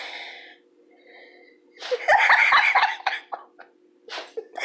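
A person laughing: a breathy burst at the start, a loud bout of laughter about two seconds in, then short repeated laughs near the end, over a steady low hum.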